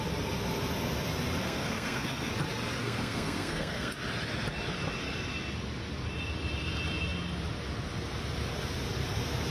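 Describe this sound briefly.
Street traffic on a flooded road: a steady rush of engine, tyre and water noise, with vehicle horns honking briefly a few times.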